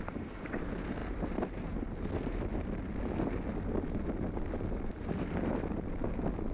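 Wind buffeting the microphone aboard a sailing yacht under way, with a couple of short sharp knocks about half a second and one and a half seconds in.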